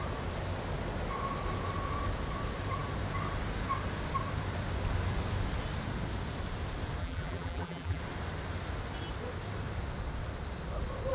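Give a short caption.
Chorus of insects, such as cicadas or crickets, making a steady, high, pulsing drone.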